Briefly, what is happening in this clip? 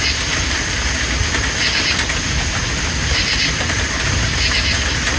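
Crickets chirping.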